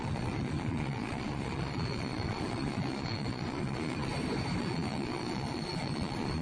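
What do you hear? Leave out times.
AG600 amphibious aircraft's four WJ-6 turboprop engines and propellers running as it taxis: a steady, dense roar with a faint high whine above it.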